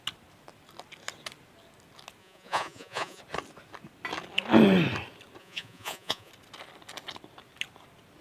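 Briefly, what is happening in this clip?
Close-miked mouth sounds of a man eating chicken curry with rice by hand: biting and chewing meat off chicken bones, with many short wet smacks and crunches.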